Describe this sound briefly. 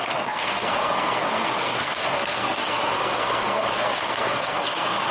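Automated bottle-packaging line running: plastic bottles clattering against each other along a curved conveyor into an Omega Design packaging machine, a steady dense rattle with many small clicks and a faint steady whine.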